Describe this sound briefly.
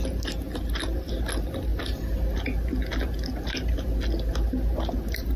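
Close-up chewing of kimchi.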